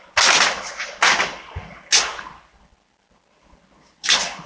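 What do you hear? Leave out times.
Paper and packaging being handled.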